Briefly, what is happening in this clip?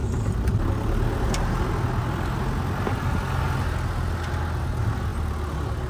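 Off-road SUV engine running.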